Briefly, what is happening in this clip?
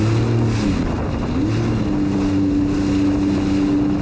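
Jet ski engine running under way, its revs rising and falling again and again.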